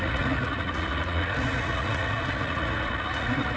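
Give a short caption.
Yamaha Banshee quad's big-bore two-stroke twin engine running under riding, its revs rising and falling as the throttle is worked, picked up close by a footpeg-mounted camera.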